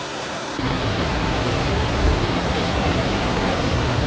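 Water pouring over a low dam's spillway, a steady loud rush; about a second in it grows louder and deeper. A brief low thump about two seconds in.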